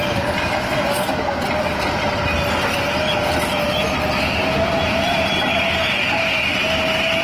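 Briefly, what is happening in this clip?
Caterpillar D10N crawler dozer working: its diesel engine runs under load while the steel tracks clank and squeal.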